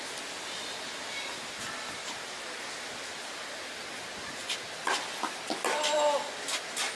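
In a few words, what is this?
tennis ball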